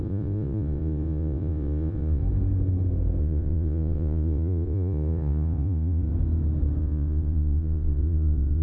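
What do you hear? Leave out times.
Engine noise riding on a motorcycle close behind a Mercedes-AMG C63 in slow traffic: a steady low drone, with engine pitch rising and falling several times as the vehicles speed up and slow down.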